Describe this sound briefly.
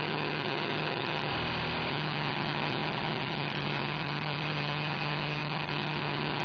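BMW R1200RT's boxer-twin engine running steadily under way.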